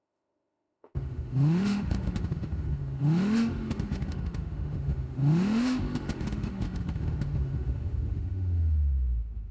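A car engine revving three times, each rev a quick rise in pitch, starting about half a second in, then dropping to a low rumble near the end.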